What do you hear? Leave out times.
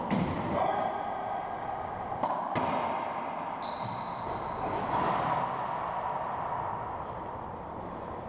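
Racquetball rally in an enclosed court: a long run of sharp hits as the ball cracks off racquets and walls, each echoing off the walls.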